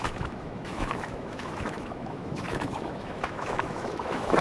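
Irregular splashing and sloshing of someone wading through a shallow, rocky river, over the steady rush of the flowing water. The loudest splash comes near the end.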